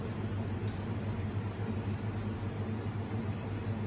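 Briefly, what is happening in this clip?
Steady low machine hum of kitchen equipment.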